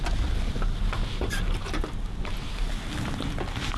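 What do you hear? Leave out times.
Wire-mesh cage trap rattling and clicking as it is handled, with leafy brush rustling against it, over a steady low rumble.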